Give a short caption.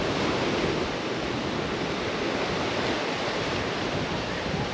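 Sea surf breaking on rocks, mixed with steady wind, and gusts buffeting the microphone.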